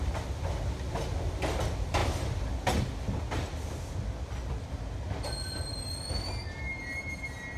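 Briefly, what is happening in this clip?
Rapid-transit train running on elevated track: a steady rumble with sharp clicks of the wheels over rail joints.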